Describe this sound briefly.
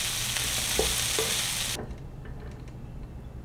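Minced pork and diced chives stir-frying in a hot pan: a steady loud sizzle with a few light knocks and scrapes of a wooden spatula.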